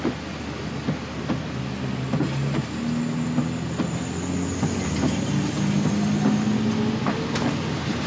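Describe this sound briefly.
Vehicle driving through standing water on a flooded road in heavy rain, heard from inside the cab.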